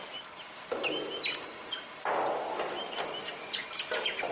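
Wild birds calling in bushland: repeated short, high chirps, broken by several louder, harsh, raspy calls about one, two and four seconds in.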